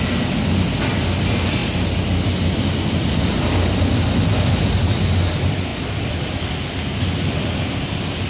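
Esquire SC 100 twin-cage rack-and-pinion construction hoist running as both cages descend: a steady mechanical hum with a thin high whine. The whine stops a little over halfway through, and the running is a little quieter after.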